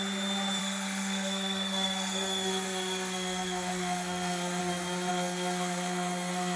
Sound effects > Objects / House appliances
TOOLPowr-Samsung Galaxy Smartphone, CU Electric Sander, Sanding On Wood Nicholas Judy TDC
A Chicago Electric Power Tools sander on wood.